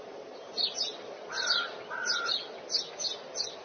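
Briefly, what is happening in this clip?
Songbirds chirping in many short, quick calls.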